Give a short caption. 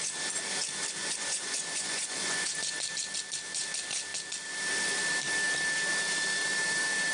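Hand hammer striking hot steel on the anvil while forging a toasting fork.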